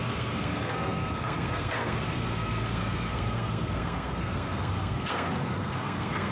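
Construction-site machinery noise: a steady low drone under a broad rumble, with two short louder bursts, one about one and a half seconds in and one about five seconds in.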